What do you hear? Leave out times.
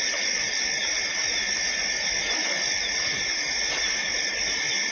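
A steady chorus of night insects, a dense high trilling.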